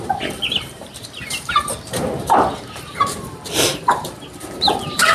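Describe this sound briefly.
Domestic hens clucking softly and giving short calls while feeding.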